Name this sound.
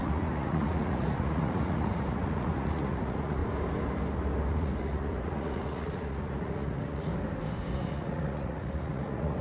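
vehicle noise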